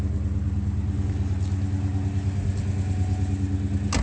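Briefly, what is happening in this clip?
1972 El Camino SS's 454 big-block V8 idling steadily.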